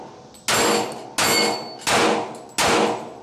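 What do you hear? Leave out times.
A shot timer's short start beep.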